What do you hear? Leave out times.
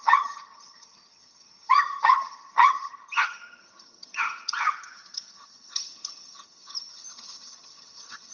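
Squirrel dog barking up a tree, treeing.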